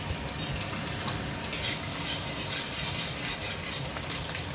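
Chopped garlic and ginger sizzling in hot vegetable oil in a large kadai: a steady frying hiss with a few light clicks.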